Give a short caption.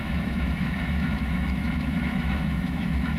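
Distant freight train heard out of sight, a steady low rumble with a faint mechanical hum that holds even throughout.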